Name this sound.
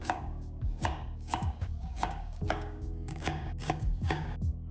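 knife chopping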